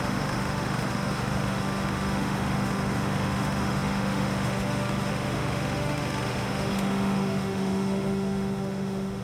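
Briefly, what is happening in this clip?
Masport petrol push lawn mower engine running at a steady speed.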